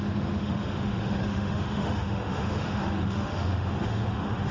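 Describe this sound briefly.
Freight train cars rolling past, a steady rumble of steel wheels on the rails.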